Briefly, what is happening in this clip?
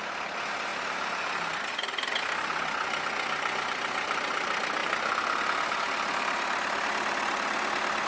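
Case backhoe's four-cylinder diesel engine running steadily.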